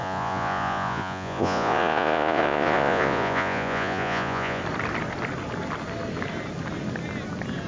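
A cricket bat striking the ball with a single sharp crack about one and a half seconds in, followed at once by the crowd cheering and applauding, which swells and then fades away over the next few seconds.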